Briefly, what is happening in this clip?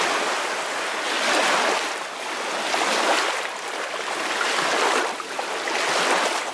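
Small waves breaking gently and washing up a sandy beach.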